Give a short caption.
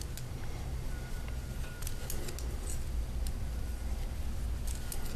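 Knitting needles clicking and tapping against each other at an irregular pace as stitches are worked by hand.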